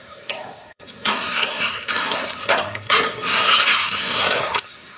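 A spoon stirring orange food colour into sugar water in a metal pot, scraping and clinking against the pot amid sloshing liquid. It starts sharply about a second in and stops shortly before the end.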